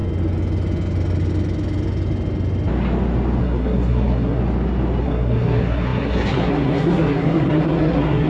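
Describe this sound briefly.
Semi truck's diesel engine running while the truck drives slowly through a yard, heard from inside the cab.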